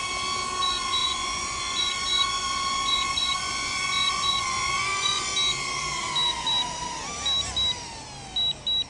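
DJI Neo mini drone's propellers whining steadily as it descends to land, the pitch wavering and then falling away as the motors spin down on touchdown. A short double beep repeats about once a second through it and stops just after touchdown.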